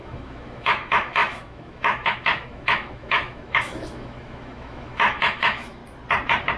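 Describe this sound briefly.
Kitchen knife slicing mushrooms on a wooden cutting board: quick runs of three to five sharp knocks as the blade hits the board, with short pauses between runs.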